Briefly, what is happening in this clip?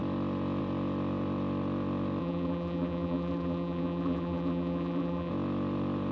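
Suzuki outboard motor running at a steady, unchanging speed, pushing an inflatable boat along the river.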